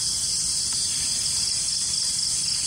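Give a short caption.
A steady, high-pitched chorus of insects with a rapid, evenly pulsing trill, over a faint low rumble of outdoor background noise.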